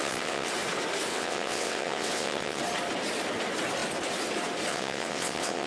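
Heritage passenger train running along the line, heard from on board: a steady rumble of carriage wheels on the track with the clickety-clack of rail joints. A faint thin tone comes and goes twice.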